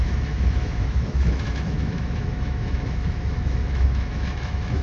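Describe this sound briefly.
Passenger train running along the track, heard from inside the carriage: a steady low rumble with the clatter of wheels over the rails and a faint steady hum above it.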